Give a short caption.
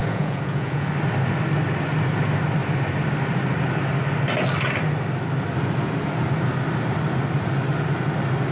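Kitchen cooking sounds at a gas stove: a steady low rush from the lit burner under a simmering steel kadai.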